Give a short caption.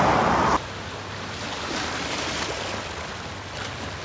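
A run of outdoor water and city sounds.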